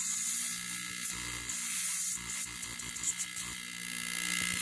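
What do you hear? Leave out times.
Air-conditioning compressor converted into a vacuum pump, running with a steady electric hum and a hiss of air at its intake.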